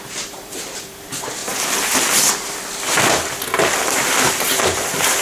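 Jack Wolfskin rain jacket rustling as it is handled and spread out flat on a table, in a run of irregular swishes, the loudest about two and a half seconds in.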